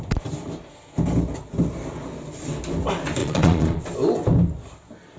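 A large plywood box knocking and scraping against wooden cabinetry as it is manhandled down into a boat's bilge. A man's straining voice, without words, is heard in the middle of it.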